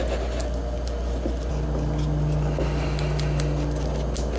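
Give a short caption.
Wooden craft stick scraping and stirring glue in a small wooden dish: faint, irregular scratchy ticks, mixing the adhesive for a glue-up.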